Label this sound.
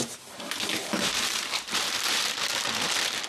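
plastic bag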